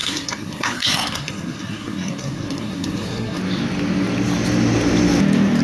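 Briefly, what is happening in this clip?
Scattered light clicks and taps over a low background rumble that grows louder later on.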